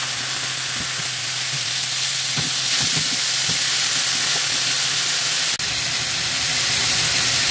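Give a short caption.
Slices of pork and garlic cloves sizzling in a hot frying pan: a steady frying hiss.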